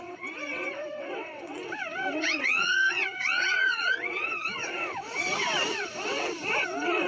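A litter of newborn Kangal puppies whining and squeaking, many thin calls overlapping, loudest about two seconds in.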